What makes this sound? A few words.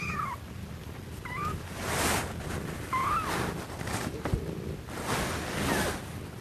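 kitten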